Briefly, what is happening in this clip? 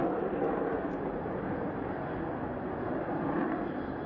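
Mitsubishi F-2 fighters' single General Electric F110 turbofans running at full afterburner on take-off, a heavy jet roar.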